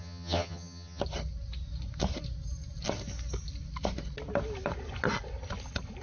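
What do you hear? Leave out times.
Knife chopping on a cutting board: scattered sharp chops.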